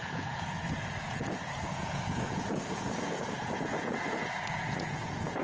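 Yanmar AW82 rice combine harvester, fitted with a Hyundai turbocharger, running under load as it cuts rice: a steady engine drone with irregular short clatters, the loudest near the end.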